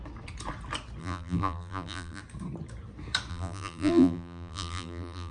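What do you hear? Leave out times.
Several people biting into and chewing hard, raw green crab apples, making irregular crunches.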